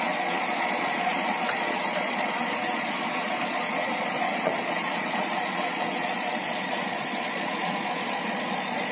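Large band saw in a saw mill running, a steady, unchanging mechanical whir with a hum of many steady tones.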